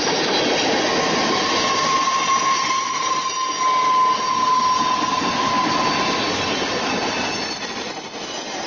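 Freight cars of a mixed manifest train rolling past at speed: a steady rolling and rattling noise of steel wheels on rail, with a thin squeal holding one pitch from about half a second in to about six and a half seconds in.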